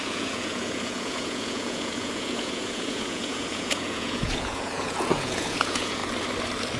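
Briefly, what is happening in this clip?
Floating pond aerator fountain, its spray falling back onto the water in a steady rushing splash.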